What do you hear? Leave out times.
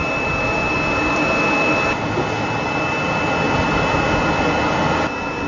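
Blower motor of an Envirotech APM 460DXNL respirable dust sampler running, drawing air through its filter: a steady rushing noise with a thin high whine over it.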